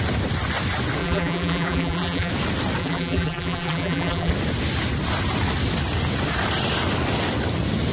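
Loud, steady rush of wind over the microphone of a camera carried by a skier going downhill, mixed with the hiss of skis sliding on groomed snow.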